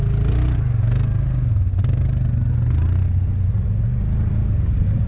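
ATV engine running at a fairly steady low pitch, with a few faint knocks over it.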